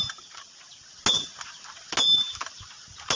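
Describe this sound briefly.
Hammer blows on a hot-cut chisel driven through red-hot leaf-spring steel on an anvil.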